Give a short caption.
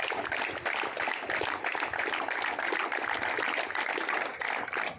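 A crowd clapping steadily together in a quick, even beat.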